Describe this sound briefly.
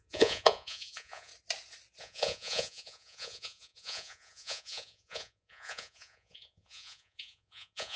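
Dishes and utensils knocking and clinking as they are washed by hand in a kitchen sink.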